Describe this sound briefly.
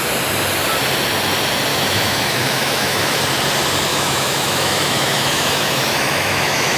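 A 3 kW electric high-pressure washer blasting a 15-degree jet of water: a loud, steady hiss over a low hum from the machine.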